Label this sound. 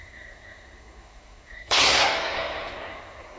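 air pistol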